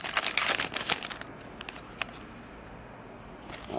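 Crinkling and rustling as a stack of baseball cards and their packaging is handled, a dense run of crackles for about a second and a half. Then a single click a little after two seconds, then quiet handling.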